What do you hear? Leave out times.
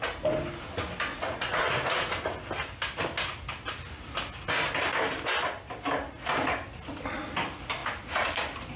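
An LED replacement tube being fitted into a metal fluorescent fixture's lamp holders: repeated clicks, taps and rattles in clusters with short pauses, as the tube's pins are worked into the sockets and turned to lock.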